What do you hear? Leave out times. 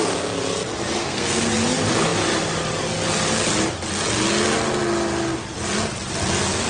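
Several full-size demolition derby cars' engines revving hard at once, their pitches rising and falling as the drivers floor them, with dull crashes of cars hitting each other now and then.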